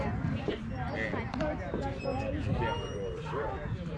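Background voices of people talking and calling, with one sharp knock about one and a half seconds in.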